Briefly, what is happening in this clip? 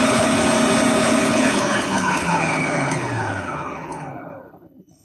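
Kitchen stand mixer's motor running steadily at high speed, its wire whisk beating eggs in a stainless steel bowl.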